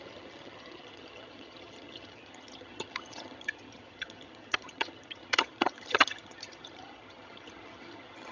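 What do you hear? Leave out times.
Thin stream of water trickling out of a hole in the bottom of a plastic water bottle, draining as the bottle draws in cigarette smoke through its cap.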